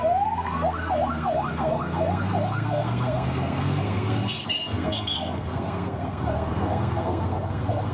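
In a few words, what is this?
siren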